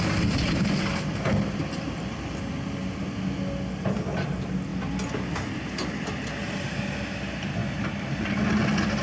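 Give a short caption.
Komatsu PC200 hydraulic excavator's diesel engine running steadily as its bucket digs into broken asphalt.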